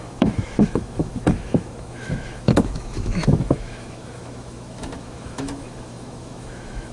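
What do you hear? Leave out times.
Handling noises: scattered knocks, taps and rustles as a caulk gun and a rubber roof flashing boot are handled and the boot is set down over a metal flue pipe.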